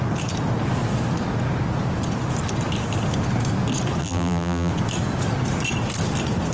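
Scattered light clicks and jingles of metal climbing hardware on an arborist's harness as a throw line is handled, a few sharper clinks near the end, over a steady low background rumble.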